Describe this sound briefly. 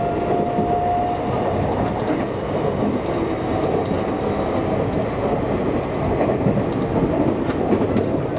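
Seibu Railway electric commuter train running along the line: a steady rumble of wheels on rail.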